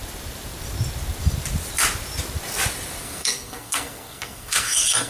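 Hands working a bolt-action rifle set in a steel recoil-testing jig: a series of about seven sharp metallic clicks and clacks from the action and jig, with a brief low rumble before the first click.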